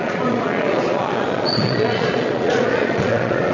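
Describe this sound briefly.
Spectators chattering in an echoing gymnasium, with a few sharp knocks of a basketball bouncing on the hardwood floor.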